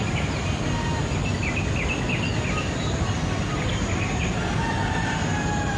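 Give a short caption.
Several birds calling and chirping in short, scattered phrases over a steady low background rumble, with a thin, steady high-pitched drone.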